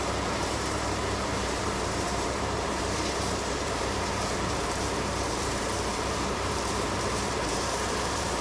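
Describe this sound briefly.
Stone slinger truck running steadily, its conveyor belt throwing a continuous stream of 3/4-inch crushed stone that lands on the trail, heard as a steady rush of gravel over the truck's engine.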